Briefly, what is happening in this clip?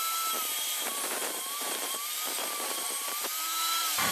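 Table saw ripping the groove edge off a red oak flooring board. The blade's steady whine sags in pitch each time it bites into the wood and recovers between feeds.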